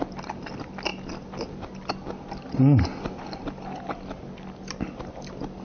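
A person chewing a mouthful of rujak (cut fruit in sauce) close to a clip-on microphone: many small soft crunches and mouth clicks, with one short hummed "hmm" about three seconds in, the loudest sound.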